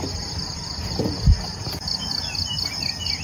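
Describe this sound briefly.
Insects chirping in a steady, fast-pulsing chorus.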